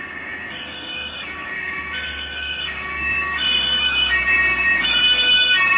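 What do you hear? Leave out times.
German fire brigade crew van's two-tone siren (Martinshorn) approaching, alternating between a high and a low tone and growing steadily louder.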